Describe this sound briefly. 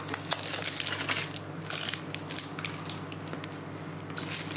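A cardboard shipping box and its packing tape being torn open and handled: irregular crackling, rustling and tearing of cardboard and tape, over a steady low hum.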